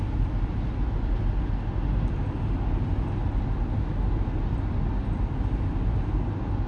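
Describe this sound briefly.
Steady road noise heard inside a car cruising at highway speed on wet pavement: a constant low rumble with tyre hiss.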